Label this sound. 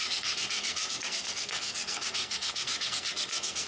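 sandpaper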